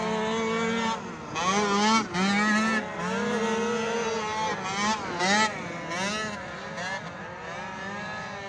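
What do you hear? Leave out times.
Small youth racing quad engines revving up and down as the throttle is worked.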